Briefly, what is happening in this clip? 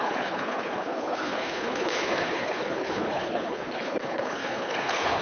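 A few sharp ticks of table tennis balls striking bats and tables, spaced irregularly, over steady background chatter and room noise in a sports hall.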